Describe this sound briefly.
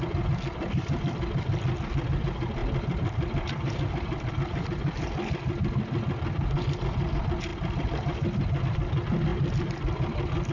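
Small fishing boat's engine running steadily at an even pitch, with water and wind noise over the hull.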